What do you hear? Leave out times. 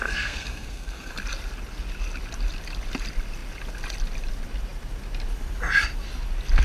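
Water sloshing against a kayak hull, with a low wind rumble on the microphone and a few short splashes as a hooked fish thrashes at the surface alongside.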